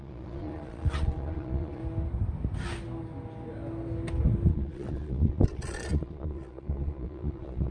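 Building-site sound: a steady engine-like hum from a running machine, over a low rumble, with a few sharp knocks.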